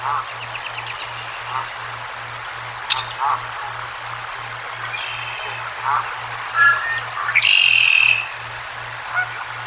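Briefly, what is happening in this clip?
Wild birds calling around the nest.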